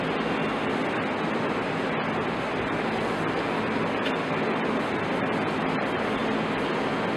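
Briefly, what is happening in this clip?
A steady, even hiss of noise that does not change, with no distinct sounds standing out from it.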